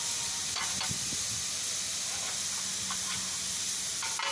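Metal clanks and clinks from a hand-lever ring-bending die and its steel strip as the handle is worked: a few short knocks about a second in and a louder cluster near the end, over a steady hiss.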